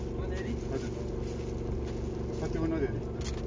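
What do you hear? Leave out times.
Car engine running, a steady low hum heard from inside the cabin. A few short voice sounds come over it.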